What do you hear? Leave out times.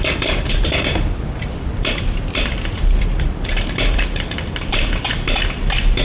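Paintball markers firing.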